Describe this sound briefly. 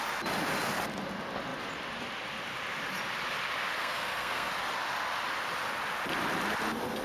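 Tatra trams running at close range, with electric traction motors whining and wheels rumbling on the rails.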